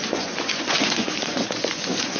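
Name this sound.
clicks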